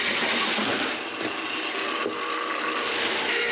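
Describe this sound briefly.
Electric drain-cleaning machine running with a steady whine, clearing a grease-clogged kitchen drain line.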